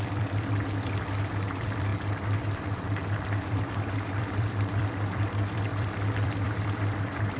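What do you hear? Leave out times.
Chicken pulao boiling hard in a steel pot: the rice and broth bubble continuously, with a steady low hum underneath.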